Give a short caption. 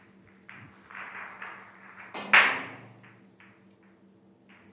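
Billiard balls and cue clicking on a pool table over a faint steady hum.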